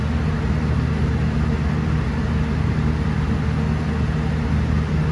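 Steady low mechanical hum with an even hiss, unchanging throughout.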